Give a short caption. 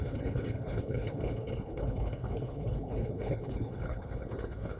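Camaro ZL1's supercharged 6.2-litre V8, fitted with a BTR Stage 3 heads-and-cam package and Kooks 2-inch long-tube headers into the factory exhaust, idling steadily.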